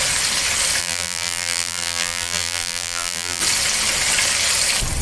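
Cornstarch-coated pork ribs deep-frying in vegetable oil at about 200 °C, a steady sizzling hiss of vigorously bubbling oil. This is the second, high-temperature fry that dries and crisps the ribs' coating.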